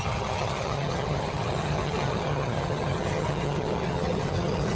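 CTA 'L' rapid-transit train pulling in alongside the platform, its wheels rumbling on the rails under a steady hum, growing louder as the cars run past.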